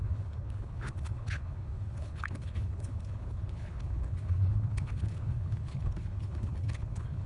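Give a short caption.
Corrugated cardboard being handled and trimmed with scissors: scattered light taps, rustles and a few snips over a low steady rumble of room noise.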